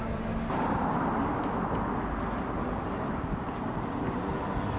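Outdoor street ambience with steady road traffic noise and a low rumble. A steady low hum drops out less than a second in, where the sound changes to a broader hiss.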